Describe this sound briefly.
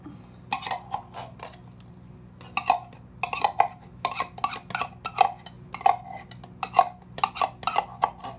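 A metal spoon scraping condensed cream of mushroom soup out of its can into a bowl.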